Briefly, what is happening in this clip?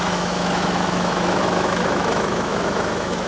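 Mercedes-Benz Actros 2545 tractor unit's straight-six diesel engine idling steadily.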